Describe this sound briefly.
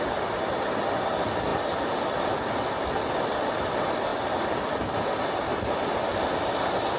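Handheld gas blowtorch flame hissing steadily as it heats a seized lower ball joint taper.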